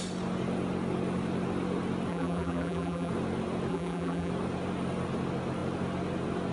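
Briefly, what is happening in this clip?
Steady machine hum at an even low pitch.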